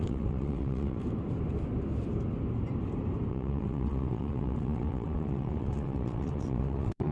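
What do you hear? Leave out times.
Steady cabin noise of an Airbus A350-900 airliner in cruise: the low roar of engines and rushing air.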